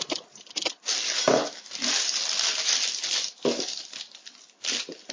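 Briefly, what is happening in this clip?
Clear plastic packaging crinkling and rustling in irregular bursts as it is handled and opened.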